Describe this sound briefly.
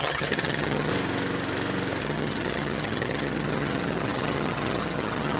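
Fuxtec petrol rotary lawn mower running steadily under load as it cuts and bags the long grass blades and debris loosened by aerating.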